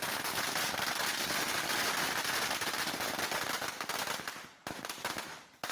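Firecrackers going off on the ground in a dense, rapid crackle of many small bangs, thinning near the end to a few separate loud cracks.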